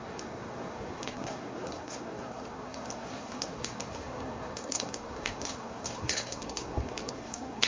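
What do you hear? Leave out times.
Close-up food-preparation sounds.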